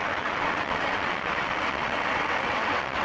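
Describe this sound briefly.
Jet engines of taxiing airliners running at low thrust.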